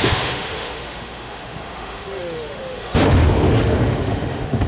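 Fireworks shells bursting over water. A burst at the start comes with a crackling hiss, and about three seconds in a sharp, loud bang is followed by low rumbling.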